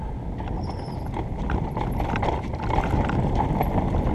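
Mountain bike rattling and knocking as it rolls down a rooty dirt trail, with many quick clicks over a steady low tyre rumble. It gets louder as the bike picks up speed.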